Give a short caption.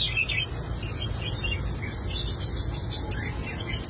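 Caged songbirds chirping and twittering in quick, high, overlapping phrases throughout, with a steady low rumble underneath.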